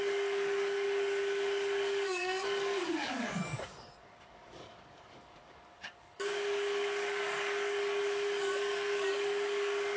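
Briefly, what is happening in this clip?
CNC spindle with an insert face mill running at a steady whine, facing 4140 alloy steel with a hissing cutting noise and a couple of brief dips in pitch under load.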